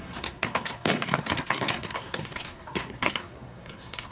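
Lumps of burning charcoal clinking and crackling as they are worked and tipped from a metal pot into the grill with metal tongs: a quick, irregular run of sharp clicks that thins out near the end.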